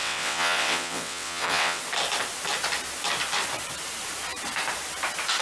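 Footsteps on a wooden parquet floor: a series of short, uneven scuffs and knocks, loudest about half a second in, one and a half seconds in and near the end.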